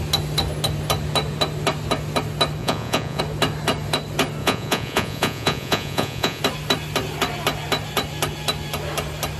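Chipping hammer knocking slag off a fresh weld bead on steel, in quick, even blows about four a second, each with a ringing metallic tap. A steady low hum runs underneath.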